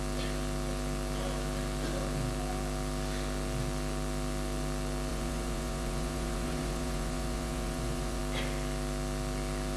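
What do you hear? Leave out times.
Steady electrical mains hum, a low buzz with many evenly spaced overtones, likely from the hall's sound system between speakers. A few faint, brief sounds from the hall rise slightly above it.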